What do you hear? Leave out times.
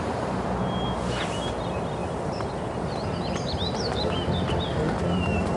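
Small birds chirping in two spells over a steady, low hum of street ambience.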